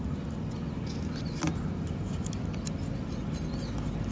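Angle grinder armature and gear parts handled by hand: a sharp click about one and a half seconds in and a lighter one about a second later, with faint small ticks around them, over a steady low rumble.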